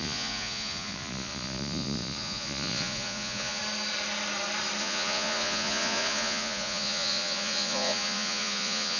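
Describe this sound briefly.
Multirotor octocopter's electric motors and propellers flying overhead.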